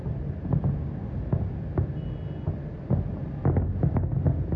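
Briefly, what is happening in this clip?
Fireworks going off in a rapid, irregular series of bangs and pops over a steady low rumble.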